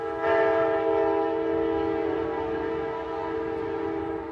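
Amtrak locomotive's air horn sounding one long multi-note chord as the train approaches the station, filling out about half a second in and cutting off near the end.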